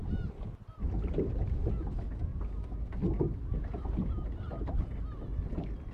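Water sloshing around a small rowing boat at sea, with wind on the microphone, irregular knocks and a few faint high squeaks.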